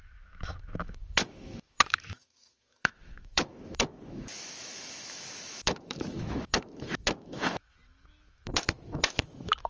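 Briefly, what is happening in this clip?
Gunshots edited together in quick succession, a dozen or more sharp reports from high-powered rifles.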